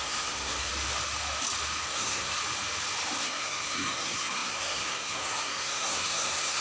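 Steady hiss and trickle of aquarium aeration, air bubbles rising through the tank water, with one short click about one and a half seconds in.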